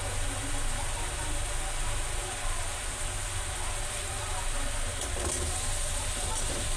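Masala sizzling steadily in an iron kadai over a gas flame. About five seconds in, three sharp clattering knocks come as cubed potatoes are tipped into the pan from a steel plate.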